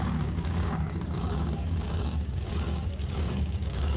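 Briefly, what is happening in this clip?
Supercharged nitromethane-burning nostalgia funny car engines running loud near the starting line.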